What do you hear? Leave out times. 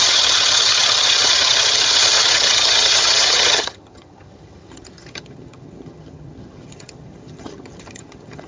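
Power tool spinning the ignition coil's 8 mm mounting bolt down.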